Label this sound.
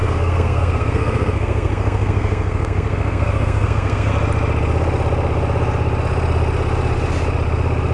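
motorcycle engine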